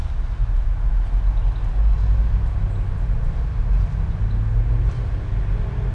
all the mornings of the ... - aug 27 2013 tuesday 08:04
Maribor, Slovenia, 27 August 2013, ~08:00